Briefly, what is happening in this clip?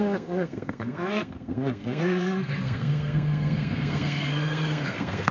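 R5-class rally cars, among them a Škoda Fabia and a Citroën C3, driven hard on gravel, one pass after another. Their turbocharged four-cylinder engines rev up and drop back with each gear change and lift, the pitch climbing and falling repeatedly and switching abruptly from one car to the next.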